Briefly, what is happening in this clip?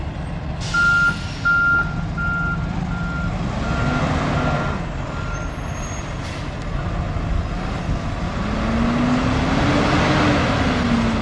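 Diesel engine of a Freightliner garbage truck with a Labrie Expert 2000 side-loader body running.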